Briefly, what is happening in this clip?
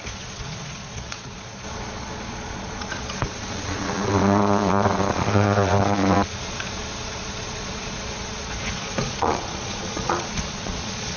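Sliced onion and carrot sizzling in hot oil in a stainless steel frying pan, with scrapes and clicks of a wooden spatula stirring.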